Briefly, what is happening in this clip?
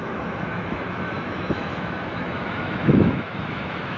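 Boeing 747-400 landing: its four turbofan engines run steadily on the approach.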